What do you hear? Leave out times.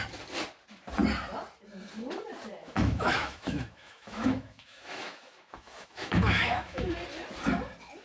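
People talking close by, a child among them.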